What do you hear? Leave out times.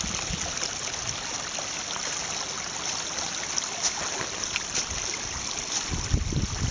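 Small snow-melt brook babbling and trickling over gravel, a steady rush of running water, with a few brief low rumbles.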